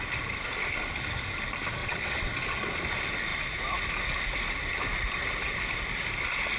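Water rushing and splashing along the hulls of a Tornado catamaran under sail: a steady hiss with a few faint ticks.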